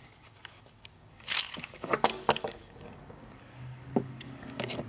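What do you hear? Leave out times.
Metal cam bearing installation tool and its bearing adapters being handled: the long driver bar is laid on a wooden workbench and the adapters are moved about in a plastic carrying case.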